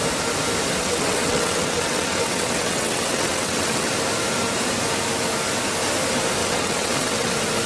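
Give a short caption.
Running stone flour mill plant: a steady rushing hiss of machinery and moving air, with a faint constant hum running through it.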